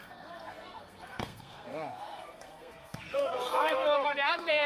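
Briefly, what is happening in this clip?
A few sharp smacks of a volleyball being hit during a rally.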